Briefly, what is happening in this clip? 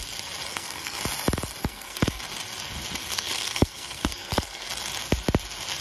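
Stick-welding arc from a cellulose pipeline electrode running the hot pass on a steel pipe branch joint: a steady crackling hiss.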